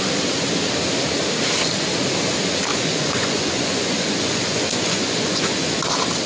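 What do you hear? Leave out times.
Stone pestle pounding garlic, chili and salt in a coconut-shell mortar.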